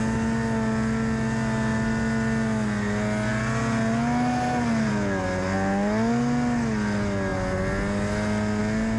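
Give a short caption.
Snowmobile engine running hard under throttle through deep powder snow.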